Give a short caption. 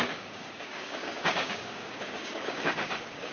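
A CN double-stack intermodal freight train passing close by, its wheels running over rail joints in a steady clickety-clack.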